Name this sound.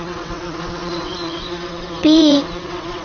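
bee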